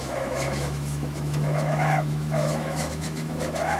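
Raccoons in a shed attic making a breathy sound in repeated bursts of about half a second, over a steady low hum.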